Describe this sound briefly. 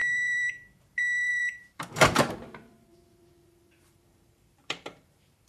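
Microwave oven running with a low hum that winds down as it stops.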